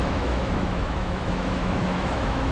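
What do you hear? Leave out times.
Steady rumble and wind noise from riding a bicycle with an action camera, mixed with road traffic.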